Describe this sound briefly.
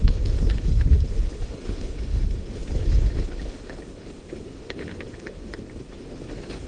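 Wind buffeting the microphone of a camera worn by a skier moving downhill, an uneven low rumble with the faint hiss of skis sliding on snow.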